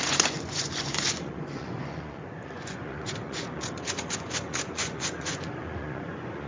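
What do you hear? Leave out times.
Crisp fried potato wedges being picked up and handled on a plate.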